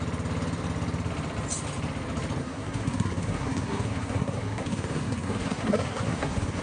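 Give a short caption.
Yamaha Mio scooter's small carbureted single-cylinder four-stroke engine idling steadily after a carburetor diaphragm swap and fuel-flow adjustment. The mechanic judges that it still does not run right on the new diaphragm.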